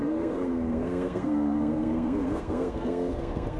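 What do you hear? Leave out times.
2022 KTM 250 XC two-stroke dirt bike engine chugging along at low revs, its pitch rising and falling with the throttle.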